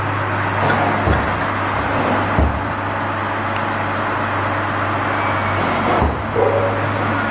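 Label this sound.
firewood processor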